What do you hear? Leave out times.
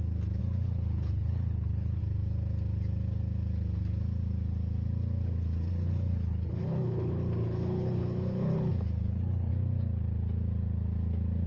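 Off-road vehicle engine running steadily at a higher speed.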